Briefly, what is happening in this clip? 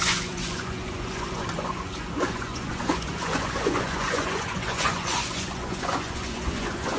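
Water sloshing and splashing in a plastic tub as a Siberian husky shifts about and paws at the water, with several louder splashes over a steady trickling background.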